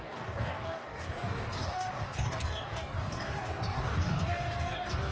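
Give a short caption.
A basketball being dribbled on a hardwood court, with short sneaker squeaks from players cutting on the floor, amid voices from the court.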